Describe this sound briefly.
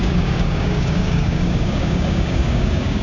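Road traffic crossing a railway level crossing: a bunch of motorcycles and cars running over the tracks.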